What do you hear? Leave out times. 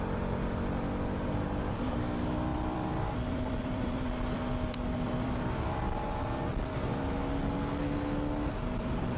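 KTM Duke's single-cylinder engine running under way at rising road speed, its note dipping and climbing several times with throttle and gear changes, over heavy wind rush on the microphone.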